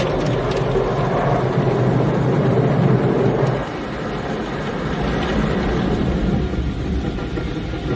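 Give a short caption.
Automatic tunnel car wash heard from inside the car.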